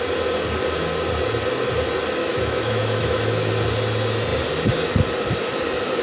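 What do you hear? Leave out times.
Handheld electric hair dryer running steadily, blowing a dog's coat dry.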